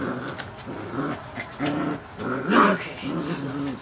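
Puppies growling and whimpering in play as they tussle, a string of short growls, with one louder yelp just under three seconds in.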